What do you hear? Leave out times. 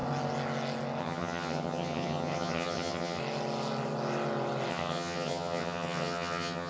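Racing boats' high-horsepower engines running flat out.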